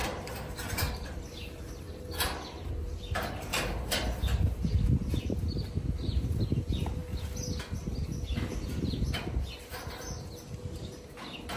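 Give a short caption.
Irregular metallic clinks and knocks, a dozen or so spread unevenly, as steel bars and hand tools are set into and shifted on a steel gate frame.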